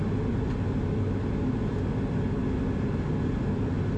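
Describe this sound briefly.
Steady cabin noise of an Airbus A220 in flight, heard inside the cabin beside the wing: a constant low drone of airflow mixed with the hum of its Pratt & Whitney PW1500G geared turbofan engines.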